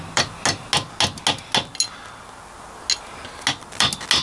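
Hammer tapping a metal drift to drive the gudgeon pin through a VW Beetle engine's piston and into its connecting rod: a quick run of about a dozen sharp metallic taps, about four a second, then a short pause and four more taps.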